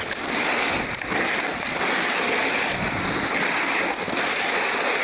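Loud, steady rush of wind over a handheld camcorder microphone while skiing fast downhill, mixed with the hiss of skis on snow.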